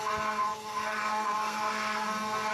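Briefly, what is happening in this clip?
CNC router spindle running with a steady whine.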